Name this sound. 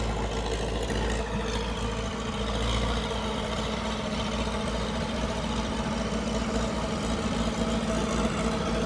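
bulldozer engine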